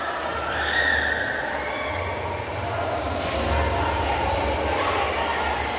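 Water sloshing and splashing as people wade waist-deep through a flooded tiled temple passage, with a steady low rumble of moving water. Indistinct voices carry over it.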